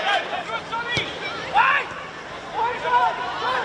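Players shouting and calling to each other on a football pitch during live play, with a single sharp knock about a second in.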